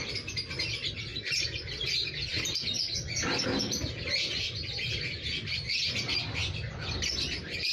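Lovebirds in breeding cages chirping and chattering continuously in short, high calls, with a single knock about three and a half seconds in.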